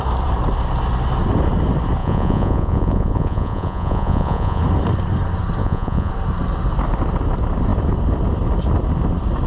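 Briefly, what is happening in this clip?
Toyota LandCruiser Troopcarrier driving along a dirt track, heard from inside the cab: a steady engine hum with tyre and road noise.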